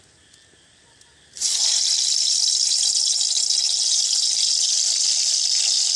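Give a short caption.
Small fish frying in hot oil in a kadai.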